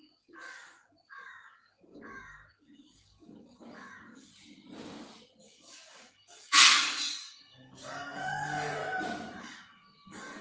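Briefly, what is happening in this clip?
Bird calls in the background.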